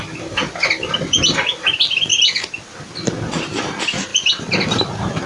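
Caged small birds chirping in quick runs of short, high cheeps, mixed with rustling and knocks from handling near the cage.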